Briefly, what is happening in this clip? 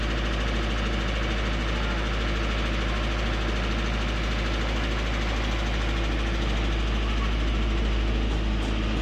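50 kVA diesel generator set in a sound-proofed enclosure running steadily at constant speed, a continuous even engine hum with a strong low drone.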